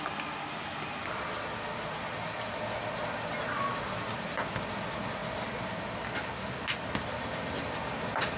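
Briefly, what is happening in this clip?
Wooden rolling pin rolling dough out over a floured tabletop.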